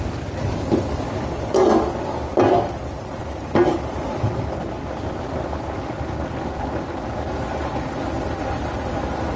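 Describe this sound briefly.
String beans and ground pork sizzling steadily in a wok.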